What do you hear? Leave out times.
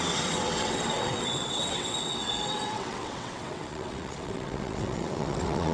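Melbourne trams running through a stop.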